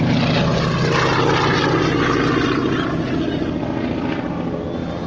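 North American T-6 Texan's radial engine and propeller droning as the plane climbs away, the sound fading steadily.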